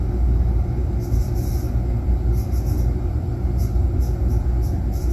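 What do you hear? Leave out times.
Steady low background rumble.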